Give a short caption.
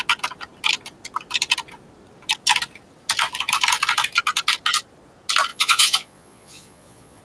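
Typing on a computer keyboard: irregular runs of key clicks broken by short pauses.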